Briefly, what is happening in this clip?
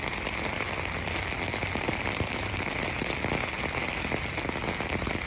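Steady rain, dense with the patter of many small drops, over a continuous high hiss.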